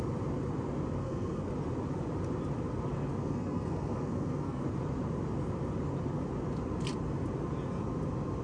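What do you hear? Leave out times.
Steady engine and airflow noise inside the cabin of a Boeing 737 MAX 9 with CFM LEAP-1B engines, heard from a window seat beside the wing.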